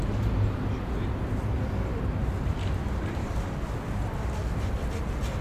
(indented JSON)
{
  "title": "Unnamed Road, Toulouse, France - winter chainsaw",
  "date": "2022-01-14 11:10:00",
  "description": "chainsaw in the park in winter\nCaptation ZOOM H6",
  "latitude": "43.61",
  "longitude": "1.43",
  "altitude": "142",
  "timezone": "Europe/Paris"
}